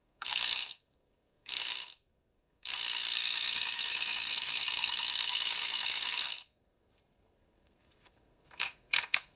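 The mechanism of a Taiyo Goriki T500 electric fishing reel clicking rapidly as it is worked by hand: two short half-second bursts, then a steady run of about four seconds, then a couple of single clicks near the end.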